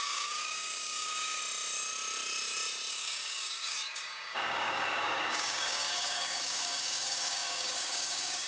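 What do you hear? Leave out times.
Table saw's circular blade cutting through wood: a steady whine over the hiss of the cut. Several takes follow one another, and the sound changes abruptly where they join.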